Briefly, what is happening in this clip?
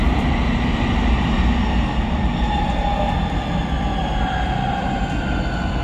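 Siemens Inspiro metro train running into a station: its electric traction motors whine in several tones that fall slowly in pitch as the train brakes, over a steady low rumble of wheels and running gear.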